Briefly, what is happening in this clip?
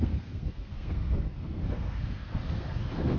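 Wind buffeting an action-camera microphone in gusts, a heavy low rumble, with small waves washing against a rocky lakeshore underneath.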